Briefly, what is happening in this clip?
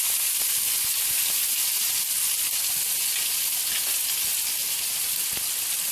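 Chopped small onions sizzling as they hit hot oil in a clay pot, the sizzle loudest as they go in and slowly dying down. A few light knocks sound over it.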